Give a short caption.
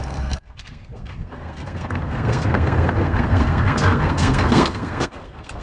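Belt-driven electric winch hoist running, its motor humming as it winds the wire rope to lift a load of bricks.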